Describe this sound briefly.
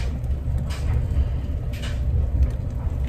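Soft, scattered taps and rustles as pieces of canned mushroom and olive are dropped by hand from a plastic bowl onto eggs setting in a frying pan, over a steady low hum.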